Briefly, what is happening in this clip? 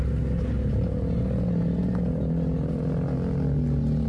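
Engines of a Mitsubishi L300 pickup and an old Mitsubishi light truck revving as they crawl over a deeply rutted, muddy road, the pitch rising and falling.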